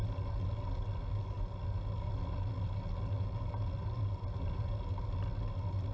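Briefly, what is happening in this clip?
Steady low rumble of road and tyre vibration and wind from a road bike climbing on tarmac, picked up by a bike-mounted GoPro Hero4, with a faint steady hum above it.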